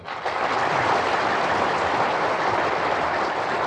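Audience applauding: dense, steady clapping that starts just after the beginning and carries on without a break.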